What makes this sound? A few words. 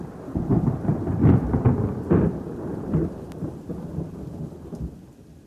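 rumble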